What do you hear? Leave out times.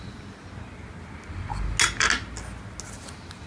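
Hard plastic doorbell parts being handled and set down on a tabletop.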